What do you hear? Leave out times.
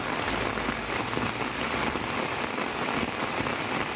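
Steady rain falling on corrugated metal roofing, with rainwater running off the sheets.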